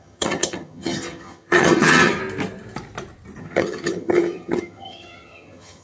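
Steel kitchenware clattering as a stainless-steel lid goes onto a milk pot: one loud metallic clang with a short ring about one and a half seconds in, and a few lighter knocks of utensils before and after.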